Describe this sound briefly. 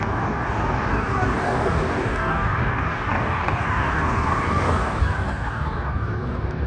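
A car driving slowly past at close range in a parking lot.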